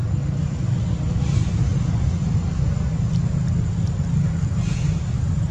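Steady low rumble with a thin high-pitched tone over it and a brief soft hiss about every three seconds.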